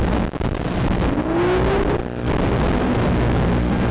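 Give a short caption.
FPV racing quadcopter's motors and propellers buzzing loud and distorted, with gliding changes in pitch and a few brief drops in level as the throttle changes.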